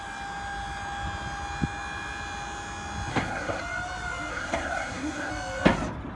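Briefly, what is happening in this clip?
Electric hydraulic pump of a tipper trailer whining steadily as the telescopic cylinder raises the bed.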